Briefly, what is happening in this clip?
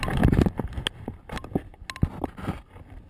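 Enduro dirt bike being worked down a steep rocky slope: irregular knocks, scrapes and crunching of stones and brush.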